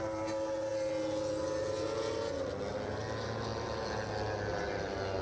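MotoGP race motorcycles' high-revving engines heard across the circuit: a held, high engine note that drops in pitch about two and a half seconds in, over a steady low rumble.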